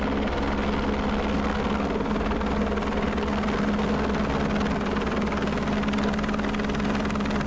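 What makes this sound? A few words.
helicopter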